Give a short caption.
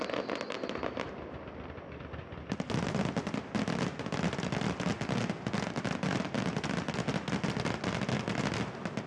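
Fireworks grand finale: a dense barrage of aerial shells going off in rapid bangs and crackle. It comes in waves.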